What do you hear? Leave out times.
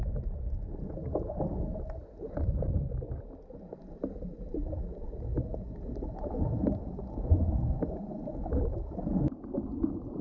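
Underwater noise picked up by a camera held below the surface while snorkeling: muffled, uneven low water movement.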